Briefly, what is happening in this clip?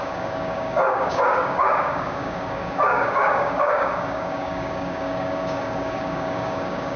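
Mori Seiki ZT 2500Y CNC lathe running.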